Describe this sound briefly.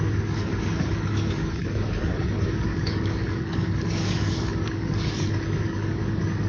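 Steady low background hum with a faint constant tone, with no distinct sounds standing out from it.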